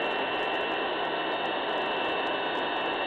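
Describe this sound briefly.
Bare vacuum cleaner motor run on 230 V through a soft-start: a faint rising whine as it spins up.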